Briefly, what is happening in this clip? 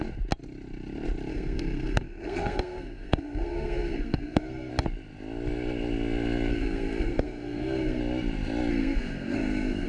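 Pitster Pro 160cc pit bike's single-cylinder four-stroke engine revving as it is ridden hard, its pitch rising and falling over and over as the throttle is worked. Frequent sharp knocks and rattles come from the bike over rough ground.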